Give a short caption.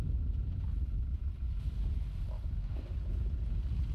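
Heavy low rumble of a Toyota Hilux pickup driving slowly over rough, snowy off-road ground.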